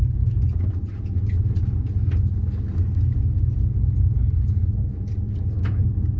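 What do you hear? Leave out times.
A fishing boat's engine running with a steady low rumble and hum.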